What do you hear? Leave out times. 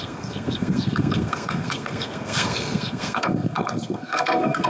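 A socket ratchet with a 12 mm socket clicking in quick runs as it runs down the oil fill bolt on a Honda Forza 300's final drive case.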